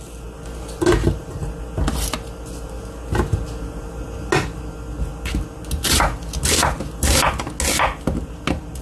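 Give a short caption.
Chef's knife slicing an onion into thick pieces on a wooden cutting board.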